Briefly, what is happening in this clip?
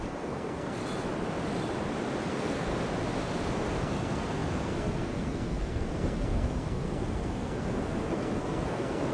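Steady roar of surf breaking and washing up the beach.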